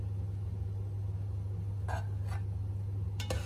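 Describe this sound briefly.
Metal ladle scraping and clinking irregularly against a pan while stirring pork belly into sizzling coconut-milk curry paste. A steady low hum runs underneath.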